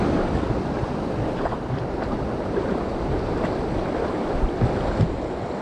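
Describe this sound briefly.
Shallow river current rushing over rocks close to the microphone.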